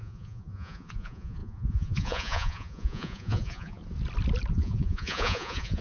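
A hooked striped bass splashing at the water's surface beside a kayak, in bursts about two seconds in and again around five and a half seconds in. Wind rumbles on the microphone throughout.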